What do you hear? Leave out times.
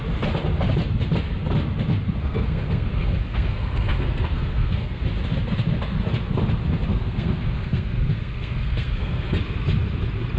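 Moving passenger train heard from an open coach door: a steady rumble with wheels clicking over rail joints.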